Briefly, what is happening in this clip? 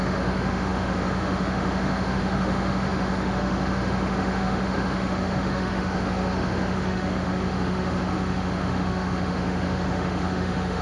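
A thump.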